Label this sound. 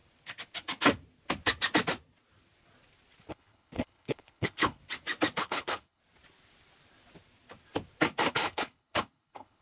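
impact driver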